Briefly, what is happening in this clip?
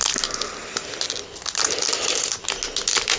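Foil booster-pack wrapper crinkling and tearing as it is peeled open by hand.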